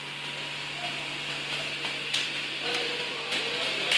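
Steady low hum and hiss of background noise, with faint voices talking in the background near the end.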